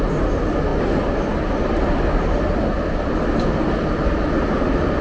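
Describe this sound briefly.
St. Petersburg metro train running between stations, heard from inside the carriage: a steady, loud rumble of wheels on rails that never lets up.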